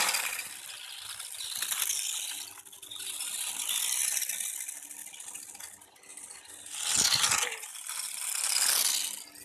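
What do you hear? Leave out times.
Toy radio-controlled Audi R8 and Porsche 911 model cars driving on rough asphalt: small electric motors and plastic gears whirring, with a gritty rattle of tyres on the stones. The sound swells loud several times as a car passes close by.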